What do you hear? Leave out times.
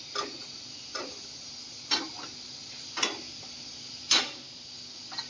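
QMR2-40 manual lever-operated brick press: sharp metal clanks and knocks at uneven intervals, some in quick pairs, as the steel lever, lid and mould are worked, over a steady background hum.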